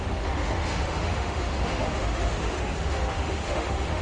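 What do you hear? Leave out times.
Madrid Metro train running underground.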